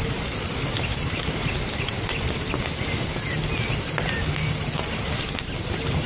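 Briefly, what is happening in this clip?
Burning campfire wood giving scattered sharp crackles and pops, over a steady high-pitched chorus of night insects trilling.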